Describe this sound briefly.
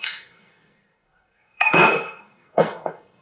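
Hard kitchenware clinking and clattering.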